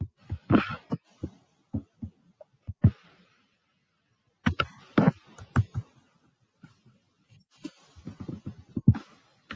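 Computer keyboard keys and mouse clicks: irregular short taps, with a pause of about a second and a half near the middle and a quick run of taps near the end.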